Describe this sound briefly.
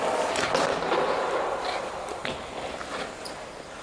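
Ice skate blades scraping and carving across the rink surface, swelling and fading, with sharp clacks of pucks hitting the goalie's gear, stick or net.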